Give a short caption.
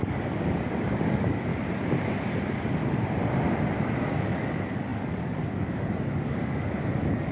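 Ocean surf breaking and washing up a sand beach in a steady rush, with wind buffeting the microphone.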